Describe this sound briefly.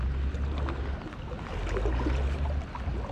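Wind buffeting the microphone in a steady low rumble, with scattered light ticks and faint water sounds over it.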